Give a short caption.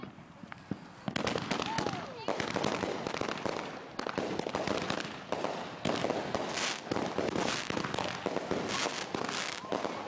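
Consumer fireworks going off.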